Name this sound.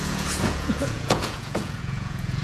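engine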